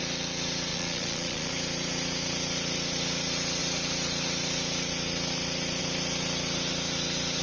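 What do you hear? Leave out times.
Pressure washer running steadily: the pump hums under the hiss of its high-pressure spray jet hitting stone paving.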